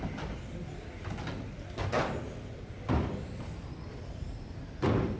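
1/12-scale electric GT12 RC cars racing on a carpet track, with a faint high motor whine and four sudden loud noises from cars close by, the loudest about five seconds in.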